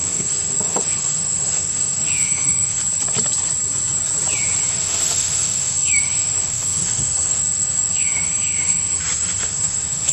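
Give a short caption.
Outdoor ambience: a steady high insect whine.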